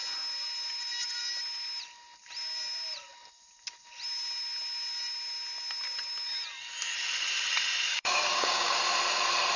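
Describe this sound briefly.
Wood lathe running with a steady whine while a turning tool cuts a small curly maple workpiece, with scratchy cutting noise; the sound drops out briefly several times.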